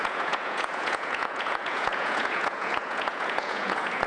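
Audience applauding: a roomful of people clapping hands steadily.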